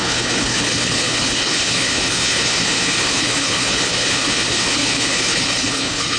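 Tap water running from a kitchen faucet into a stainless steel sink filling with soapy dishwater, a steady rush of water that fades out just before the end.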